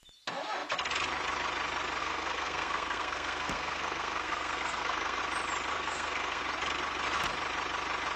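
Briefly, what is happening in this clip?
Tractor engine running steadily.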